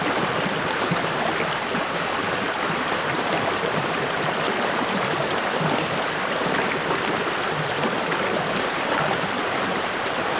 Route de la Combe d'Ire Chevaline, France - L'Ire
Les bruissements de l'eau de L'Ire rivière qui coule au fond d'une combe dans les Bauges, tout près de la cabane n°4 du Festival des cabanes.
France métropolitaine, France, 16 August